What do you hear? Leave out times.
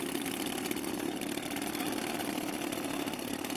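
Large radio-controlled Super Constellation model's 35cc two-stroke petrol engines idling steadily on the ground.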